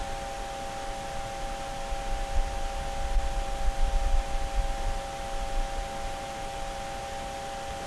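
A steady high whine of a few tones held together, with an uneven low rumble of handling noise beneath. The whine cuts off at a click near the end, and a short falling whistle-like squeak follows just before the end.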